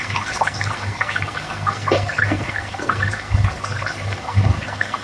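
Chicken in a tomato-and-yoghurt curry gravy simmering in an open pan: faint, irregular bubbling and popping, over a low steady hum.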